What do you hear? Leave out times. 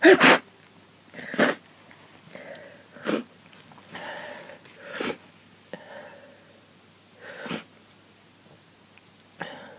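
A person's hay-fever sneezing fit.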